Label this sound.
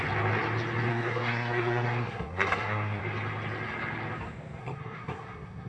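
boat engine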